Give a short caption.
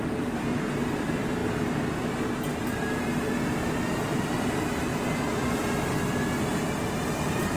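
DB class E 40 electric locomotive pulling a train out of a station, with a whine that climbs slowly in pitch as it gathers speed over a steady hum and the rumble of the passing coaches' wheels.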